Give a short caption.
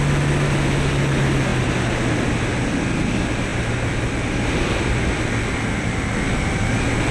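Wind rushing over a wing-mounted camera on a Parkzone Radian electric glider in flight, with the hum of its brushless electric motor and propeller.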